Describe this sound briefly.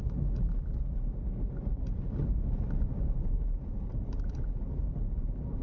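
Steady low rumble of a car driving along a road: engine and tyre noise heard from inside the cabin.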